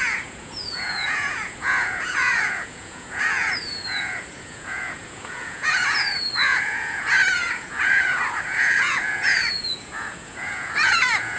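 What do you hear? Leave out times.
Oriental magpie-robin singing.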